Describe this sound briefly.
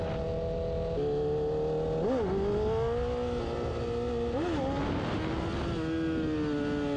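A 2008 Honda CBR1000RR's inline-four engine under way, heard from the rider's seat.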